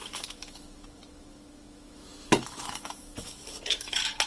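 Model shipping containers in plastic bags being handled and set down on a table: one sharp tap about halfway through, then light crinkling and small taps of the bags near the end.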